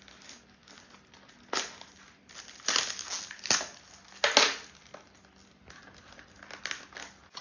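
A perfume box being squeezed and worked at by hand, with a few sharp crunching, crinkling sounds at about two, three, four and nearly four and a half seconds in, as a tight-fitting bottle is pulled from its packaging.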